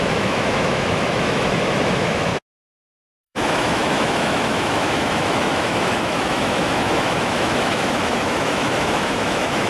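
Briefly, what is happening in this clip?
Dettifoss waterfall's steady, loud rush of falling water.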